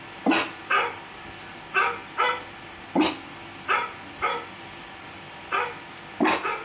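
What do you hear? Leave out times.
A dog barking.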